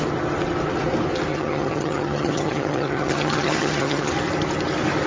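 Water splashing and then streaming and dripping off a man in a drysuit as he hauls himself out of the sea up the side of a small yacht, over a steady low hum.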